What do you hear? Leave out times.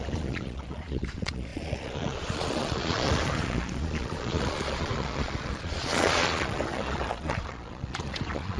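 Wind rushing over the microphone in irregular gusts, with small waves washing onto a sandy shore.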